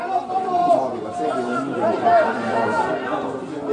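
Several people talking over one another near the microphone: steady spectator chatter at a football match.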